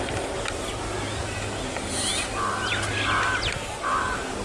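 A crow caws three times in the middle, over the steady low rumble of a passenger train running away down the track. A few sharp clicks and some short bird chirps come through as well.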